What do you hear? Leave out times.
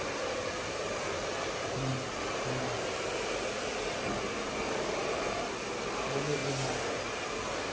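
Handheld hair dryers blowing steadily on wet hair.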